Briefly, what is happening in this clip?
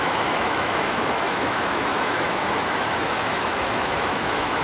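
Steady rushing noise of a muddy flood torrent.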